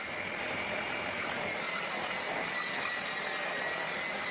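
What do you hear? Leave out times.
Handheld electric rotary tool with a round pad, run over a wet cement layer to smooth it, giving a steady motor whine.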